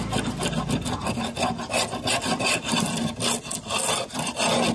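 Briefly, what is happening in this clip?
Flaking paint being picked and peeled off a rusty metal laminator casing by a gloved hand, with scattered crackles and taps.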